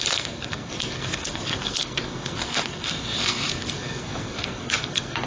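Clear plastic bag crinkling in the hands, in short, irregular crackles and rustles.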